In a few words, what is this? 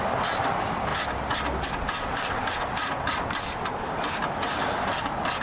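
ratchet wrench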